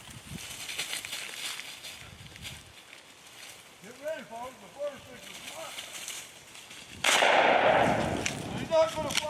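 A single shotgun shot about seven seconds in, with a loud tail that dies away over a second or so.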